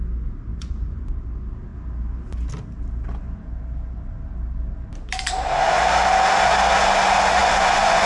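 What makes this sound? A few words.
hair dryer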